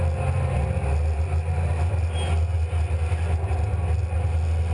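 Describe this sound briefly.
Komatsu PC300 hydraulic excavator's diesel engine running.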